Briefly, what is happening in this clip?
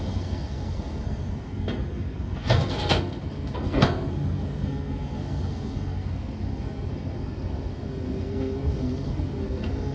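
Caterpillar 930M wheel loader's C7.1 diesel engine running while its hydraulics raise and lower the bucket.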